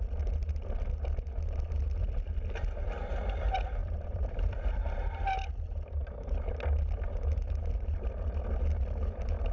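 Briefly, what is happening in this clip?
Heavy wind rumble and buffeting on a handlebar-mounted camera on a cyclocross bike riding over bumpy grass and dirt, with many short knocks and rattles from the bike jolting over the ground.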